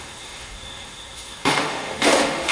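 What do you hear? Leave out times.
Handling noise: a brief scraping swell.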